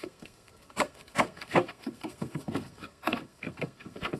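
Staples being worked out of a sheet of OSB with a metal hand tool: a string of irregular sharp clicks and short scrapes.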